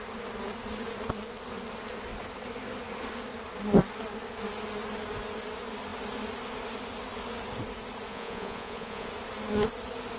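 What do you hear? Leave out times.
A honeybee swarm humming steadily as it walks into a hive box, drawn in by its queen's pheromone. Now and then a single bee flies close by, briefly louder, a few times.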